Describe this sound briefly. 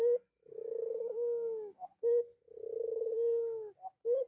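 Caged ringneck (Barbary) dove of the long-cooing 'puter pelung' type cooing without pause.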